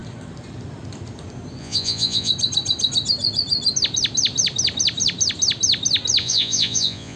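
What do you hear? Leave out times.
White-headed munia (emprit kaji) singing.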